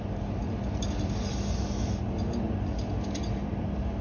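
Indian Railways passenger train heard from inside the coach as it pulls slowly out of a station: a steady low rumble with a constant hum, and scattered light clinks and rattles from the coach.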